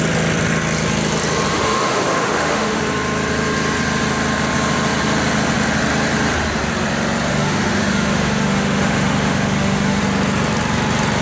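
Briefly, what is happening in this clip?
Kohler CV725S 25 hp air-cooled V-twin engine running steadily on a test stand through its muffler.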